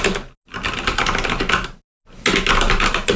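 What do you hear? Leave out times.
Typing on a computer keyboard: three quick runs of keystrokes separated by short pauses, as shell commands are entered.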